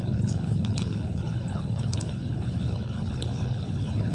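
City road traffic: a steady low rumble of car engines in slow, congested traffic, with a few faint clicks.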